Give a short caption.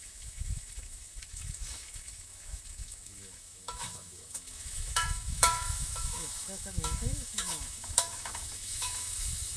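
Anchovy sambal sizzling in oil in a wok on a gas stove.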